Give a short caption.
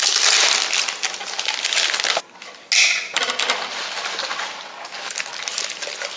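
Plastic packaging crinkling and rustling as it is handled.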